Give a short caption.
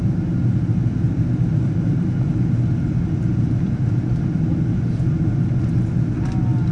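Steady low rumble of engine and airflow noise inside the cabin of a Boeing 777-200 airliner on final approach, with a faint steady higher tone above it.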